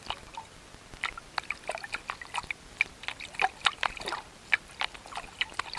Soundscapes > Nature
STeDe Golena San Massimo point 6, Adrian, Andrea, Luana & Victoria
Underwater sound taken using Zoom H1 recording device in the Canale Piovego, Padova.
STeDe, Hydrography, naturesounds